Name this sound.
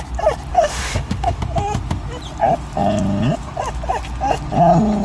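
dog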